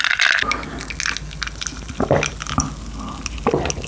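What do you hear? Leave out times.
Close-miked drinking from a small glass.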